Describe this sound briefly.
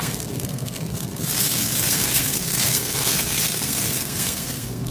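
Plastic-gloved hands tossing chicken wings in seasoned flour in a metal bowl: soft crinkling of the gloves and dry rustling of the flour, in spells with short lulls.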